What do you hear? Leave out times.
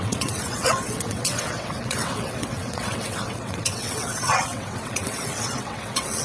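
Spiced tomato masala sizzling and bubbling in a metal kadai, with a metal spatula clicking and scraping against the pan as it is stirred.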